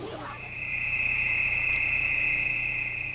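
Insects in jungle ambience, a steady high-pitched drone that sets in about half a second in and holds on one pitch.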